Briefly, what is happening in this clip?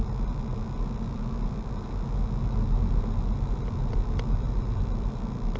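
A car's engine and tyre rumble heard from inside the cabin, low and steady as it drives slowly along a narrow lane.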